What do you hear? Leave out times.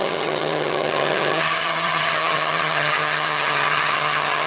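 Claas Jaguar 840 self-propelled forage harvester chopping grass, its engine and chopping cylinder giving a steady whine of several tones, with a tractor running alongside.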